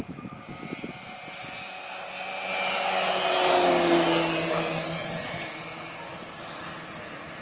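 Dualsky GA6000-8 brushless outrunner motor and propeller of a 93-inch Extra 330SC model aerobatic plane making a low pass. The motor and propeller whine grows louder, peaks about three and a half to four and a half seconds in, drops in pitch as the plane goes by, then fades.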